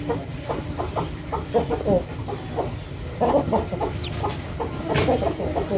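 A huddled brood of ducklings giving many short, soft calls, several a second, with louder clusters about three and a half and five seconds in.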